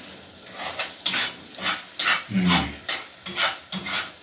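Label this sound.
food scraping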